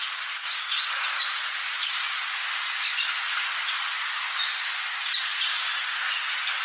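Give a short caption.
Soft spring rain hissing steadily on grass, with small birds giving short high chirps now and then and a few brief ticks of drops.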